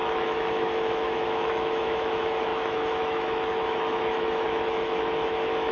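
Steady hiss with a constant electrical hum from an open radio communications channel between transmissions, unchanging throughout.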